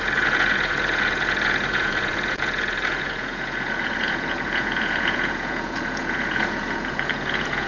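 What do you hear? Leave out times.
Homemade free-piston Stirling engine running steadily, its piston driving a linear generator with a fast, even buzzing rattle.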